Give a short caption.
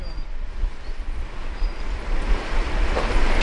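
Low rumble of a 2022 Ford Ranger pickup crawling down a rough, rocky four-wheel-drive track, heard from inside the cab.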